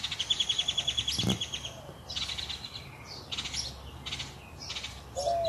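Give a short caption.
Outdoor birdsong: small birds chirping repeatedly with short high notes throughout.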